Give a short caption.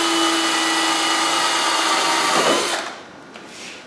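Cordless drill boring screw holes through the black base of a radio unit.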